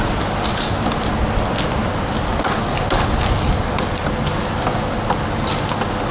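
A few sharp plastic clicks and taps as the snap-on bottom border of a plastic number plate holder is pushed into place by hand, the loudest pair about two and a half to three seconds in.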